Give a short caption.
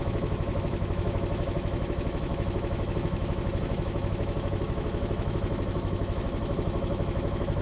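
A small wooden fishing boat's engine running steadily at an even speed, a constant low hum with no change in pitch as the boat cruises.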